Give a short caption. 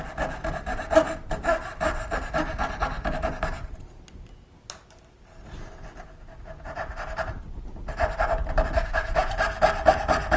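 Knew Concepts 5-inch woodworker's fretsaw cutting out dovetail waste in pine: the fine blade's rapid, even back-and-forth strokes in three bouts, with short pauses between them.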